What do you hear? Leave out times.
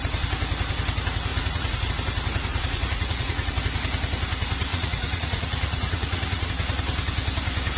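Band sawmill running steadily as its blade cuts lengthwise through a teak log, a constant mechanical drone of the saw drive and blade with a light clatter.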